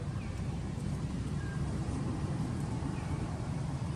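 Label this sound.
background noise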